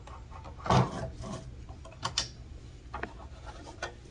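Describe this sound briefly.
Carriage of a Smith Corona Super-G manual typewriter being slid by hand.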